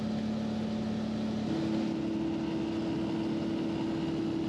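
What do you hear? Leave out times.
Light aircraft's piston engine and propeller droning steadily in flight.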